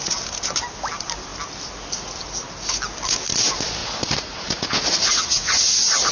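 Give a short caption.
Short croaking chirps from toads in a mating ball, scattered singly and in quick little runs, with soft clicks and rustling between them.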